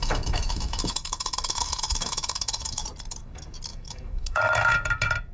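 Dice rattling fast in a shaker cup or bowl, a dense clatter that grows louder and then thins out to a few last clicks as the dice settle, during a gambling round. About four and a half seconds in comes a sudden, loud, pitched sound that lasts about a second.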